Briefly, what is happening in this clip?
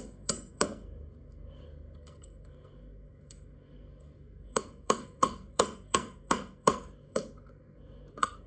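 Hammer tapping on a metal PCP air-pump valve part to seat a new seal.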